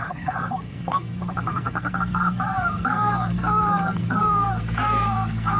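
White-breasted waterhen (ruak-ruak) call used as a lure: a quick stutter of notes about one and a half seconds in, then a steady series of two-toned calls, about two a second, over a steady low hum.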